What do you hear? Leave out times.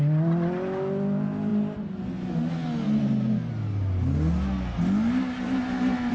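Small cars, Honda Civics and a CRX del Sol among them, driving past one after another with their engines revved up and down again and again.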